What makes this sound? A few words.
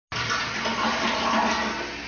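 rushing water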